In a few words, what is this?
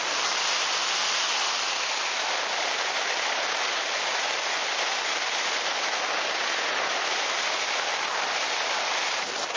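model airplane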